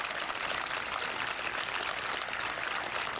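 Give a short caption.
Large crowd applauding steadily, with a voice or two calling out over the clapping.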